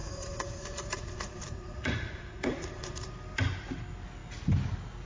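A sharp click as a small switch for the bilge pump is flipped, then about four more separate clicks and knocks spread over the next few seconds.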